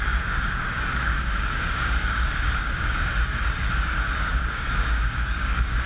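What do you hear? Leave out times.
Motorcycle cruising at highway speed, heard from the rider's camera: a loud, steady rush of wind on the microphone with a deep rumble, mixed with the bike's engine drone.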